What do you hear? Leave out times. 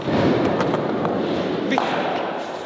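Skateboard wheels rolling on a concrete floor, broken by three sharp board impacts.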